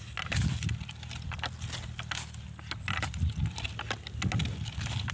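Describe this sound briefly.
Tines of a long-handled hand weeder scraping and crunching through dry, crumbly soil, with irregular clicks of clods and grit against the metal head.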